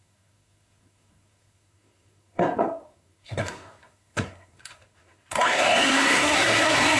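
A few short knocks and clatters, then about five and a half seconds in an electric hand mixer switches on, its motor whine rising as it spins up and then running steadily with its beaters in the waffle batter.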